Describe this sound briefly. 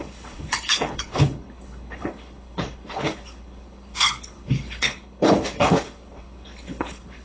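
Cutlery and dishes clinking and knocking at a dinner table as food is dished up: a string of separate short clinks.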